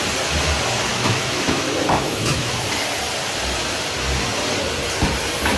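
Vacuum cleaner running steadily as its floor head is pushed over a tiled floor, with a few brief knocks around two seconds in and again just after five seconds.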